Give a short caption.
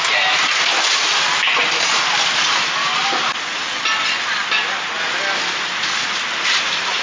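Busy outdoor market ambience: people talking, a steady hiss of street noise and scattered knocks and clatter.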